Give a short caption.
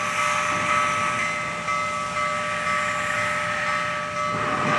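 Union Pacific 844, a 4-8-4 steam locomotive, getting under way with its cylinder cocks open.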